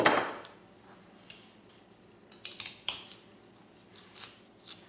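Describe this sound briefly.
Knife scraping and cutting hide off a deer skull, with short metallic clicks and scrapes of the blade against bone.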